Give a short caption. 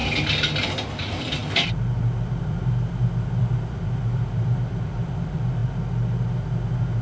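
Cremulator drum turning, its steel ball bearings tumbling and clattering as they grind cremated bone remains into grit, in a dense irregular rattle over a low hum.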